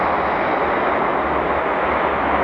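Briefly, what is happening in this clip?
Airbus A380's four Engine Alliance GP7200 turbofans running as the airliner rolls along the runway: a steady rushing jet noise that slowly grows louder.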